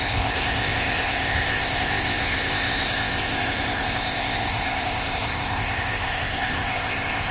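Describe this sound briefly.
A small handheld craft heat gun blowing hot air steadily to dry acrylic paint and wax stain on wooden cutouts.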